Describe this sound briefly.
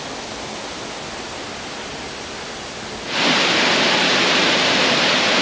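Steady rush of falling water from the 16-metre Šum waterfall.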